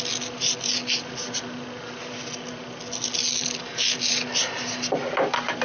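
Salt being shaken over raw chicken thighs in a roasting pan: several short, hissy bursts of falling grains. These are followed by a few clicks and a sharp knock about five seconds in.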